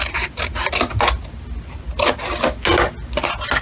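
Scissors cutting through a folded paper envelope: a series of short snips and paper rustles, with a busier run of cuts and handling about two seconds in.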